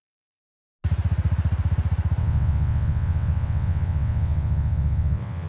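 Motorcycle engine idling with a rapid, even throb, starting suddenly about half a second in and dropping away shortly before the end.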